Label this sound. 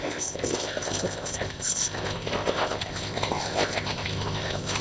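fish splashing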